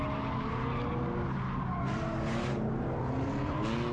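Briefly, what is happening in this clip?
Drift cars' engines revving up and down in quick swings of pitch, with tyre squeal from cars sliding sideways.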